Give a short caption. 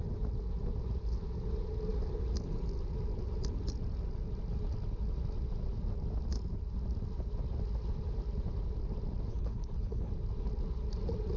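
Wind rushing over a bicycle-mounted action camera's microphone at about 25 mph, a steady loud rumble.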